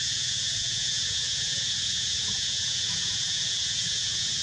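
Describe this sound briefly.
Loud, steady high-pitched drone of an insect chorus, with a low rumble beneath.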